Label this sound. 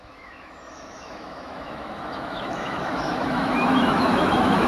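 passenger train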